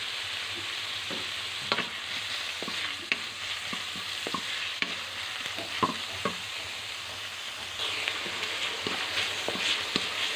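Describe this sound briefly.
Chopped vegetables and sliced hot dog sizzling in oil in a metal wok, with a wooden spatula scraping and knocking against the pan as it stirs.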